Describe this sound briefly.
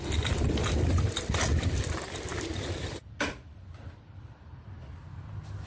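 A loaded folding wagon rolling over asphalt.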